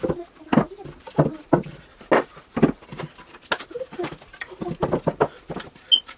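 Irregular light knocks and taps, with one sharper knock about two seconds in.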